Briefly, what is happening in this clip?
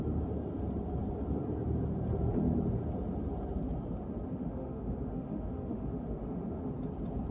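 Vehicle driving along a road: a steady low rumble of engine and road noise.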